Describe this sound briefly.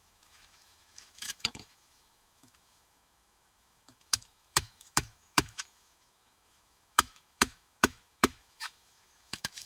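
Small axe chopping into a rotten pine log to shape its side.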